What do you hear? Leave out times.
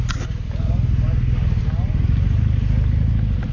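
Adventure motorcycle engines idling with a steady low rumble, with a few sharp clicks and knocks over it.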